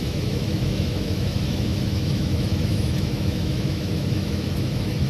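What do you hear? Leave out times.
Motor vehicle driving along a road, heard from inside the cabin: a steady drone of engine and road noise.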